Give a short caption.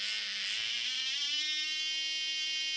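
Cox Medallion .051 two-stroke glow engine running with a high-pitched buzz under an RC throttle carburettor.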